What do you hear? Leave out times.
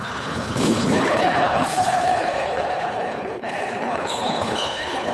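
Badminton rally: repeated sharp racket strikes on the shuttlecock, with people's voices talking throughout, all echoing in a large hall.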